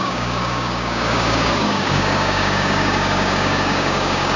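Mahindra Arjun tractor's diesel engine idling steadily, with a short break in the engine note about two seconds in.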